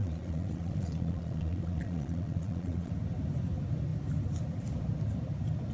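Corgi puppy licking and mouthing a strawberry, heard as faint, scattered wet clicks and smacks. Under them runs a steady low rumble.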